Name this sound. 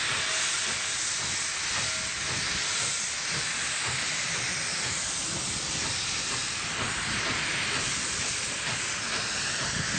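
steam locomotive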